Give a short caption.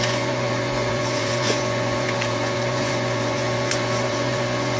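A steady low electrical hum, with a few faint clicks and rustles as a fabric workout glove is handled.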